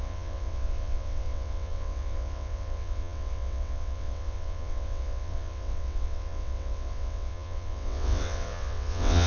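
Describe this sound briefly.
Fiat 500 engine idling steadily.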